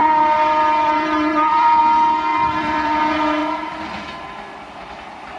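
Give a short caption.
A train's locomotive air horn blowing a chord of several tones.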